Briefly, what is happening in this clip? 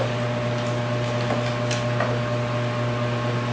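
Steady low electrical hum of a room appliance, with a few light taps and knocks.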